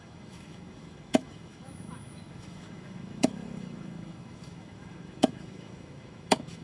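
Heavy knife chopping a carp into steaks on a wooden chopping block: four sharp thuds of the blade going through the fish into the wood, one to two seconds apart.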